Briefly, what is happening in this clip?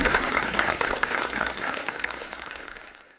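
Audience applauding.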